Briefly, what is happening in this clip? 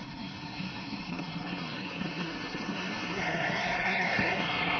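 Model train with a sound decoder passing close by.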